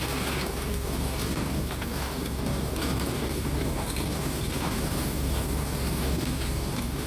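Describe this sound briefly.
Steady low rumble of a fishing boat's engine under a constant hiss of water, with many small irregular knocks and clicks.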